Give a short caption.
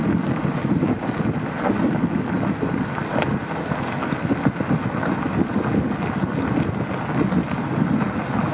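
Wind buffeting the microphone: a steady, fluctuating rumbling rush, with a few brief knocks from the handheld camera.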